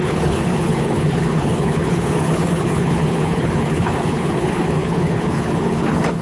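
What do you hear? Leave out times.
Liebherr 974 hydraulic crawler excavator's diesel engine running steadily under load as it digs rock and dirt, a continuous low drone.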